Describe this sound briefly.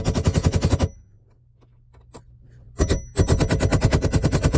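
Rapid light hammer taps, metal on metal, from a claw hammer driving a flathead screwdriver against a headless steering-lock shear bolt on a BMW E39 steering column to work it loose. They come in four quick runs.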